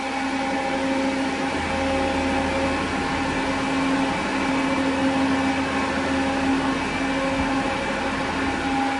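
Old engine-driven farm blower with a 4.5-foot fan running at full blast: a steady rush of air over a constant engine hum.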